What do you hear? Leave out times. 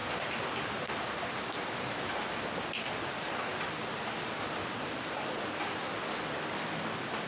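Steady rain falling, with single drops tapping sharply here and there.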